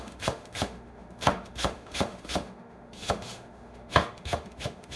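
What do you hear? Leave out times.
Chef's knife slicing a green onion on a wooden cutting board.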